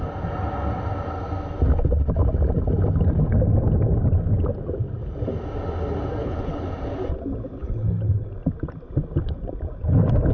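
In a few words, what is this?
scuba regulator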